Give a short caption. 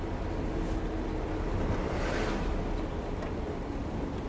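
A taxi's engine running, with road noise, heard from inside the cabin as it drives.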